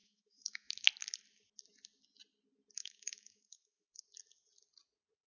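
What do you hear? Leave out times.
Tortilla chips crunching and a spoon scooping chunky guacamole, in sharp crisp clicks with quieter scraping between.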